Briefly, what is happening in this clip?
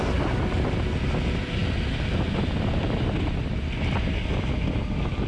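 Steady wind rushing over the microphone, a broad low rumble of moving air with no clear tone in it.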